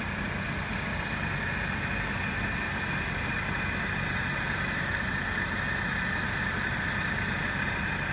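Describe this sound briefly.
Supercharged 5.4-litre V8 of a 2000 Ford Lightning idling steadily.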